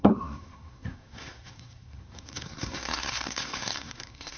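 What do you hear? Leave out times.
A ceramic bowl knocks down onto a wooden desk.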